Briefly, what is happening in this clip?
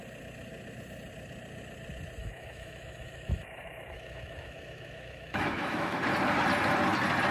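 A John Deere tractor working a roller-crimper in cereal rye.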